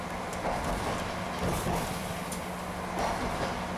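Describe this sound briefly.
RA2 diesel railbus running along the line, heard from inside the passenger car: a steady rumble with a constant low hum.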